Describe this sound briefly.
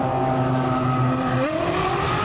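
Car engine running at steady revs.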